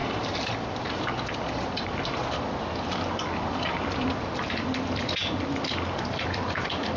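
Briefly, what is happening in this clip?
Collie chewing raw rabbit and crunching the bones with its back teeth.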